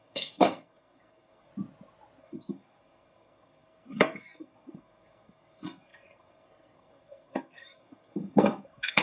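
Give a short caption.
Kitchen knife knocking against a wooden cutting board as limes are cut into wedges: a few separate sharp knocks and clinks.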